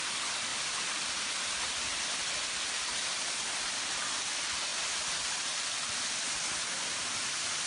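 Steady rushing of a waterfall: an even hiss of falling water with no breaks or changes.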